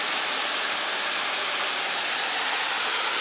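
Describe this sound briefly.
Small waterfall cascading over stepped rock ledges: a steady, even rush of white water.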